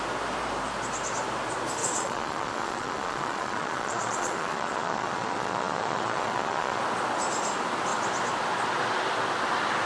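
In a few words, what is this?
traffic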